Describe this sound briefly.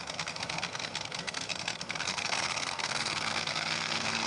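Pulling tractor's engine running with a rapid clatter.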